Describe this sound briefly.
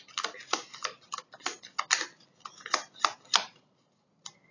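A deck of oracle cards shuffled by hand.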